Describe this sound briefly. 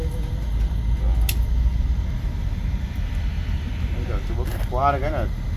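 Steady low outdoor rumble of background noise.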